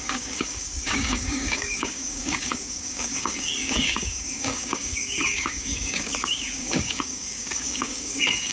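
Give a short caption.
Insects droning steadily at a high pitch, with many scattered clicks and knocks and a few short calls mixed in.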